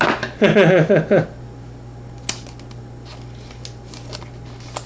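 A man's voice briefly at the start, then faint, scattered light clicks and ticks of trading cards being handled, over a steady low hum.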